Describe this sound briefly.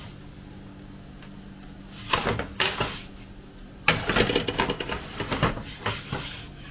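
Commercial kitchen prep: scattered knocks, bangs and clatter of doors, containers and utensils being handled, over a steady low hum.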